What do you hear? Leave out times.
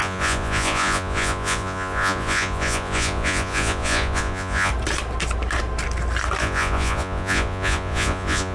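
A deck of oracle cards being shuffled by hand: a long run of quick, irregular soft clicks and flicks as the cards slide and slap against each other.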